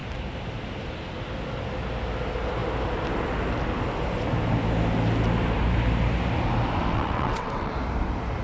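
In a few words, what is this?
engine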